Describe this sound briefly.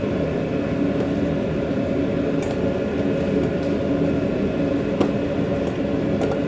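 Steady mechanical hum of food-truck kitchen equipment, running evenly with several constant tones, with a few faint clicks scattered through.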